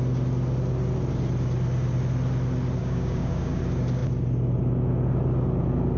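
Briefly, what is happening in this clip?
Hustler Raptor SD zero-turn mower's engine running steadily while mowing, a constant loud drone with a strong low hum, heard from the operator's seat.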